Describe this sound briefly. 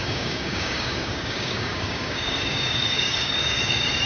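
Train wheels squealing against the rails: several high, thin squeal tones that come and go, over a continuous low rumble of rolling railroad cars.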